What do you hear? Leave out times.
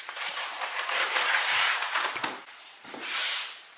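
Upholstery being stripped from a wooden chair frame. First a run of short, sharp clicks and taps as small tacks are worked out of the old leatherette cover.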